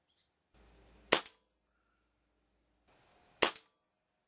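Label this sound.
air rifle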